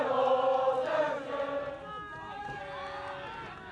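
A team of soccer players shouting a drawn-out chant in unison, a huddle cheer, for about the first two seconds. After that come quieter scattered calls from players.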